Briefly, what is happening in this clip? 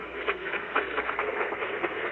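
A man's voice over a live concert sound system.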